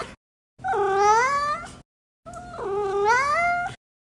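Domestic cat meowing: the end of one meow, then two long meows of about a second and a half each, each dipping and then rising in pitch, with clean silence between them.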